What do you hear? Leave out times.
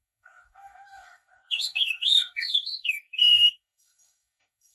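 Caged anis macan thrush singing three bursts of rapid, varied high-pitched phrases.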